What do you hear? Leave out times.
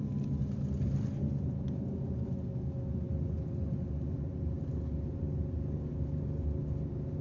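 Scania K420 coach engine running steadily at cruise, with tyre and road rumble, heard from inside the passenger cabin.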